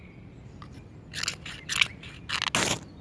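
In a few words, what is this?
ferro rod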